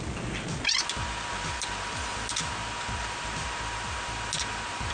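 A brief high squeal about a second in, followed by a few sharp clicks and taps as garden shears and a knife are handled and set down on a plastic cutting board; a faint steady high tone runs underneath from about a second in.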